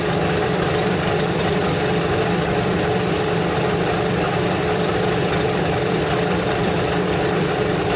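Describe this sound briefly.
Steady hum of a clean-room air unit's fan, with a low tone and a higher tone that hold level throughout.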